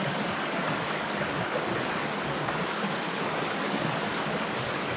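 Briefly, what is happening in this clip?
Small rocky brook running over stones in a steady rush of flowing water.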